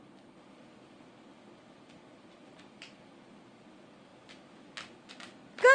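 A dog's claws clicking a few times on a tile floor, the clicks sparse and light and bunching together near the end, over a steady low room hum.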